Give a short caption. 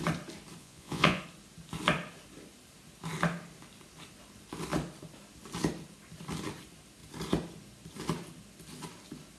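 Kitchen knife cutting squid into rings on a wooden cutting board.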